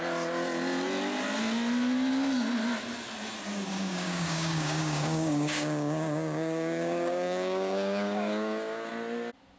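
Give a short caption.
Rally cars driven hard through a corner in three separate passes that cut in abruptly: engines revving high, the pitch dropping on braking and climbing again through the gears, with tyres squealing. The last car is a Peugeot 207 S2000.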